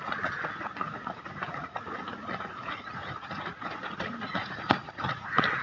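Footsteps of many marathon runners on an asphalt road as they pass close by: irregular, overlapping steps over steady background noise.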